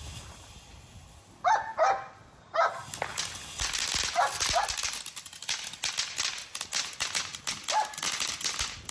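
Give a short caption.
A dog barking in repeated bursts of four to six barks.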